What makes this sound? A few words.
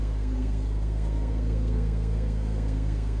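jeep engine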